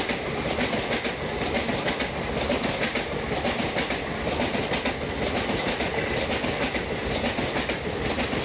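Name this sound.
passing train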